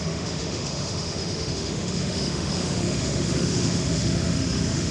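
Outdoor ambience: a steady low rumble like distant traffic, with short high-pitched chirps repeating throughout.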